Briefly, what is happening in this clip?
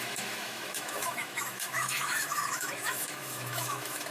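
Nylon paracord being handled and pulled tight while tying a lanyard weave: irregular small clicks and rustling, with short squeaks.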